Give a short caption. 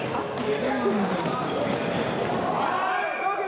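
Shouting voices echoing in a large sports hall during a futsal game.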